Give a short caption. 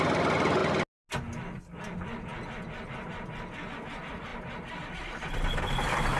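Steady engine sound like a truck engine idling.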